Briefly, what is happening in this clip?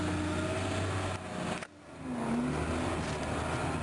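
Engine of a tracked snow-trail groomer running steadily under load, heard from inside the cab.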